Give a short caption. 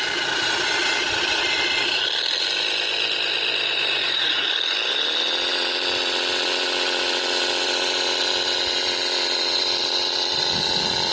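RC Liebherr mobile crane model working a lift: a steady engine-like drone under motor whine that rises and falls in pitch as the boom and hoist move. A quick high beep repeats through the first two-thirds, and a new lower hum rises in later on.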